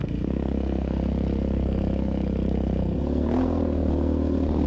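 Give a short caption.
Yamaha Raptor 700R quad's single-cylinder engine under way on a dirt trail, revving up and easing off repeatedly.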